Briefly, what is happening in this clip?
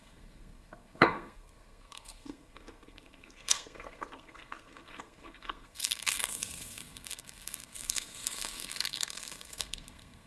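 Handling and cutting sounds.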